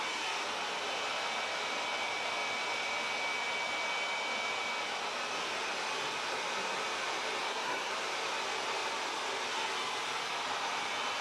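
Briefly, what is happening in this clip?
Handheld hair dryer fitted with a diffuser, running steadily: a constant rush of air with a faint motor whine.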